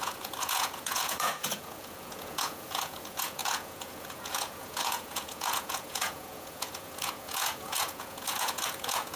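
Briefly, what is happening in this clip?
A plastic 3x3 Rubik's cube being turned fast in the hands: rapid clacking of the layers in quick flurries with short pauses.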